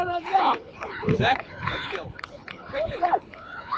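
Several voices shouting and calling out, the words unclear; some of the voices are high like children's.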